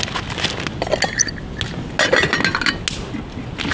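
Metal lid clinking and rattling as it is fitted onto a steel bail-handled pot, with a quick run of ringing clinks about halfway through.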